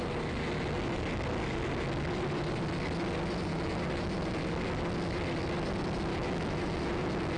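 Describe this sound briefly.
Syma X5SC quadcopter's four small brushed motors and propellers running steadily in flight, loud and close on its onboard camera's microphone, the pitch wavering slightly as the throttle shifts.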